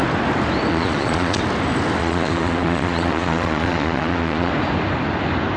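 Steady low rumble of city vehicles, with two faint high chirps about a half and three seconds in.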